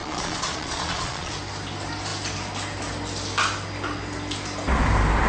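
Aquarium water trickling with a low steady hum; about five seconds in, a louder steady rushing noise abruptly takes over.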